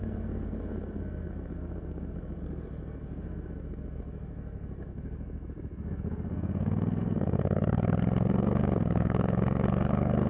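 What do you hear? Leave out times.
Honda Africa Twin 1100 DCT's parallel-twin engine through its stock exhaust on the move.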